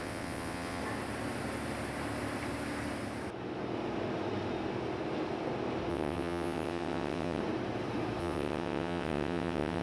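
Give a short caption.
Forklift engine running steadily, with a few short knocks of wooden blocks being handled.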